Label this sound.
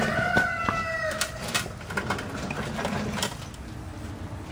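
rooster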